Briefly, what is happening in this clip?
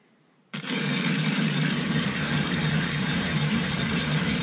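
Silicon carbide sharpening stone being lapped on a glass plate with loose silicon carbide grit and water.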